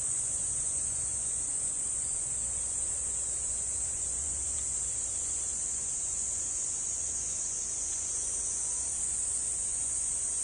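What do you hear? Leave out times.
Steady, high-pitched chorus of insects in the grass.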